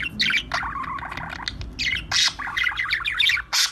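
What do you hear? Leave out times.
Budgerigar warbling: a continuous fast chatter of chirps and clicks.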